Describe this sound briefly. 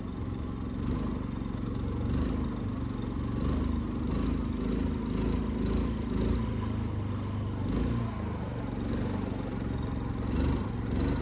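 Small boat outboard motor running steadily at low to moderate throttle, its pitch shifting slightly now and then.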